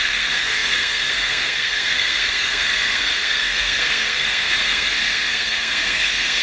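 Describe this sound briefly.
Motorcycle engine accelerating.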